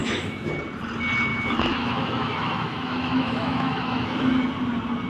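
Ashok Leyland AVTR tipper truck's diesel engine running steadily as the truck backs up slowly. Its reversing alarm beeps a few times.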